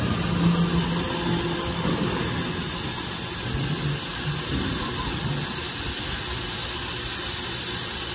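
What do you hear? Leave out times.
Oxy-fuel cutting torch on a CNC gantry hissing steadily as its gas jet cuts through thick steel plate.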